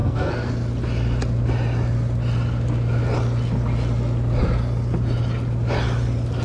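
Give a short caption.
Sportfishing boat's engine running with a steady low drone, under faint background voices.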